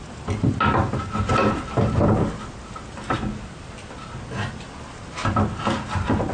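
Wooden knocks and scraping as a curved wooden brace is worked by hand into its joint on a wooden post, sliding and seating it. Sharp knocks come about half a second in, a few more over the next second and a half, and a loud one near the end.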